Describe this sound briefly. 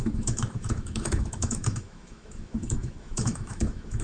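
Typing on a computer keyboard: bursts of quick keystrokes entering short commands.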